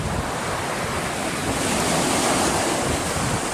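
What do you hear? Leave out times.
Sea surf washing on the shore, with wind buffeting the microphone.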